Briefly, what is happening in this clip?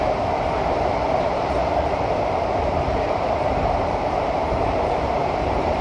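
Steady running noise inside a metro train's passenger cabin as it travels between stations: an even rumble with a strong mid-pitched hum.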